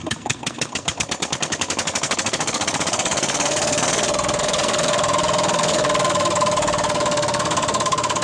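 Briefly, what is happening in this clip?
Black Peter single-cylinder stationary diesel engine spun up by a rope pulled by motorcycles.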